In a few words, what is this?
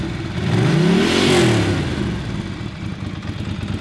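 motorcycle engine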